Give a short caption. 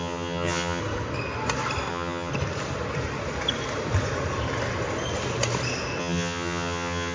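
Badminton rally on a wooden sports-hall court: sharp racket strikes on the shuttlecock at irregular intervals and short squeaks of shoes on the floor, over a steady murmur of spectators' voices in the hall.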